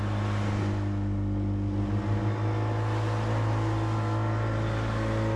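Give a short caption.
Engine of a small open fishing boat running at a steady cruising speed, a constant low hum, with water rushing along the hull.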